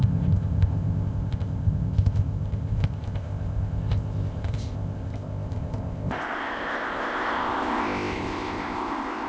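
Road noise and engine hum inside a moving car's cabin, a steady low rumble. About six seconds in it cuts abruptly to a steady outdoor hiss.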